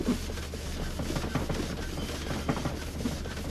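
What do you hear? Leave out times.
Cloth rubbed hard back and forth over a wooden radio cabinet panel, a continuous irregular scrubbing.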